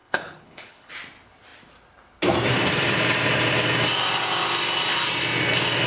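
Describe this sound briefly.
A few light knocks.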